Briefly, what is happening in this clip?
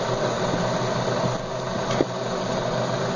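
Small hermetic refrigerator compressor running with a steady hum.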